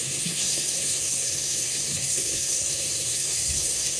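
Bathroom sink faucet running steadily into the basin while hands scoop water onto a face.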